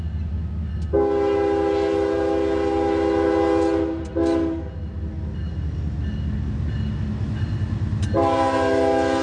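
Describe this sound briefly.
Diesel locomotive air horns sounding multi-note chords: two long blasts.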